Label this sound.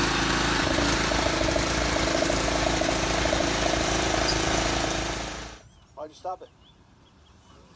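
mower engine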